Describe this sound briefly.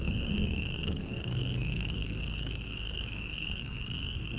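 A frog calling steadily.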